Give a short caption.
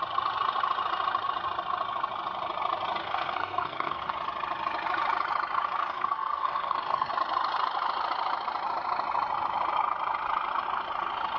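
OO gauge model diesel locomotive running with a rake of mineral wagons: a sound decoder plays a steady diesel engine note over the rattle of wheels on the track.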